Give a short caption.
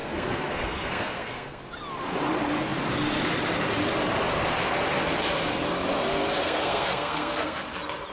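Noisy intro of a hip-hop track.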